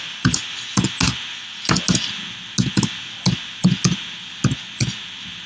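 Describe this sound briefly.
Typing on a computer keyboard.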